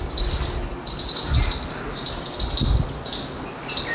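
Crickets chirping in repeated short bursts, with a couple of soft low thumps in between.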